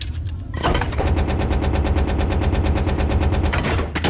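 A fast, even rattle of about ten beats a second, lasting nearly three seconds, over a steady deep bass, played through a concert sound system.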